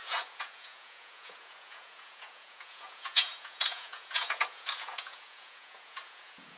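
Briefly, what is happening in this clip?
Irregular light clicks, clanks and rattles as an aluminium stepladder and a long pole are handled and the ladder is climbed, with tools on a tool belt clinking; the clatter comes in clusters with quieter gaps between.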